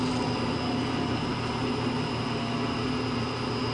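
Rousselet Robatel DRC 50 vertical-axis decanter centrifuge, belt-driven by an electric motor on a variable-frequency drive, running at about half speed as it slows on the drive's deceleration ramp: a steady machine hum with a faint high whine over it.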